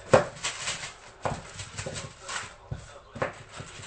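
A plastic rolling pin works almond paste flat on a plastic sheet over a table, giving a string of irregular sharp knocks and rustles. The loudest knock comes about a third of a second in.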